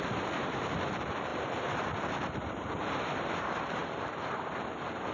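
Wind buffeting the microphone of a camera riding on a moving motorbike: a loud, steady rushing noise with no clear engine note.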